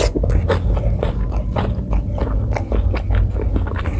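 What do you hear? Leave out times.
Close-miked chewing and wet mouth sounds of someone eating rice and curry by hand: a steady stream of small clicks and smacks, with a few louder ones.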